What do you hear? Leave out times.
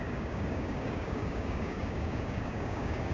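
Freight cars of a long mixed freight train rolling past close by: steady heavy wheel-on-rail rumble with the clickety-clack of wheels over rail joints.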